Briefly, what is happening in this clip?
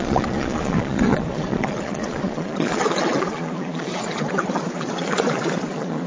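River water sloshing and splashing around the legs of an angler wading in neoprene waders, with irregular small splashes.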